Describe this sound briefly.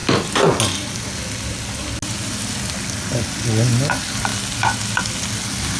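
Sliced onions frying and sizzling in a nonstick frying pan, stirred with a metal spoon that scrapes and knocks against the pan.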